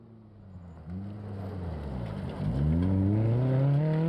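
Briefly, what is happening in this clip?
Rally cars passing one after another at speed on a gravel stage, Subaru Imprezas among them: each engine revs up hard, drops at gear changes and fades. Three passes.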